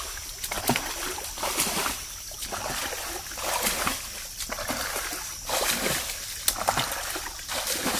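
Shallow muddy water splashing and sloshing in irregular bursts as a person wades through it and scoops with a bucket. It begins with one sharp, loud knock.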